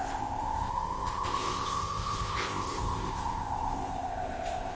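A siren-like wailing tone: a single clean pitch that rises slowly for about two and a half seconds, then falls back down.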